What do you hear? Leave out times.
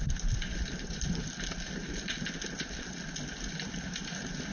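Underwater ambience picked up by a diving camera: a steady hiss full of scattered sharp clicks.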